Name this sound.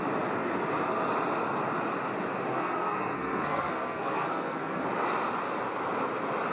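jet airliner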